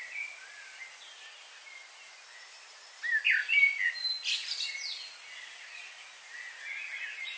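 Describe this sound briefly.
Wild birds chirping and calling in short bursts over a steady high hiss.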